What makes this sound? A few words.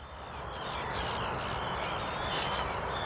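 animal chorus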